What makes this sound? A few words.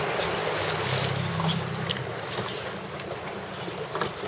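wind and water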